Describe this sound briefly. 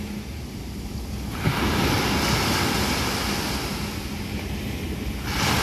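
Small sea waves breaking and washing up a sandy beach.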